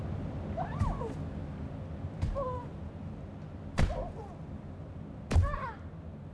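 A series of heavy blows, about six spread over eight seconds, each followed by a short high-pitched cry that rises and falls: someone striking something over and over in a fit of rage.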